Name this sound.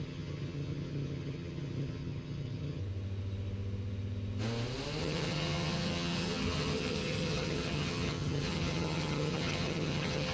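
race car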